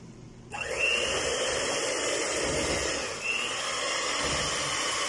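Electric hand mixer switched on a little under a second in and running steadily, its beaters whisking cake batter of eggs, oil and water in a bowl.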